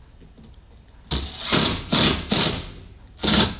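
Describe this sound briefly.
Cordless drill driving a screw through a corrugated PVC roofing panel into the wooden purlin beneath, in four short bursts, the last after a brief pause.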